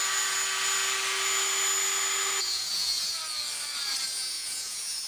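Handheld rotary tool with a cutting wheel grinding into a hard drive's metal casing, a steady high whine and hiss. A little over halfway through the grinding stops and the tool's whine carries on weaker, falling in pitch.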